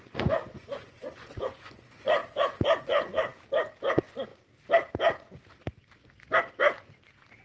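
A dog barking in runs of short, sharp barks: a few at first, a quick run of about seven barks halfway through, then two pairs near the end. Scattered footsteps on a dirt path.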